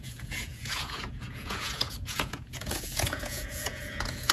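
Paper and card rustling and scraping in irregular short strokes as album inserts are handled.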